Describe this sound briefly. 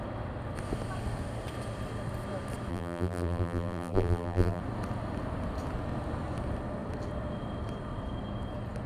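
City street ambience.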